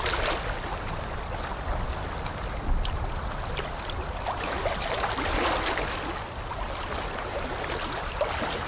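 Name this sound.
lapping water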